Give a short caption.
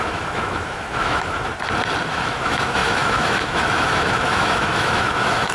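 Sea surf breaking and washing around rocks, a steady rushing noise that swells and eases.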